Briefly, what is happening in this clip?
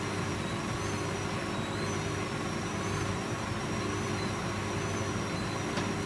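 Hotpoint 9310A tumble dryer running: a steady motor hum with the drum turning and tumbling the load. A faint high whine wavers throughout, and a few sharp clicks come now and then.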